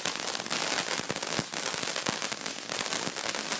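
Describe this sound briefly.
Fireworks burning on the ends of a spinning staff, giving a dense, hissing crackle.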